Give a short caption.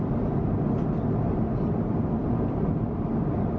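Steady cabin drone of an Airbus A350-900 in cruise: engine and airflow noise.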